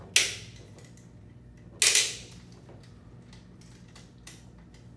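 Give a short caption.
Sharp metal clicks and clacks from a prosthetic leg being adjusted with a hand tool at its pylon and foot fittings: about five loud ones, scattered unevenly, with fainter ticks between, over a steady low hum.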